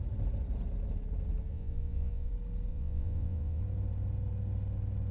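Sling 2's Rotax four-cylinder aircraft engine running on the ground during a run-up, with a steady low rumble and a faint tone that rises a little about two seconds in and then holds. The pilots feel it is not running right and suspect cylinders two and four are not firing, a fault later traced to a sunk carburetor float flooding that side.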